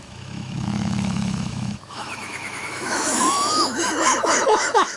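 English Bullmastiff snoring in his sleep: a low rumbling snore for about two seconds, then a longer, hissing breath that breaks into a run of rapid flaps from his loose jowls, ending in a few sharp flaps.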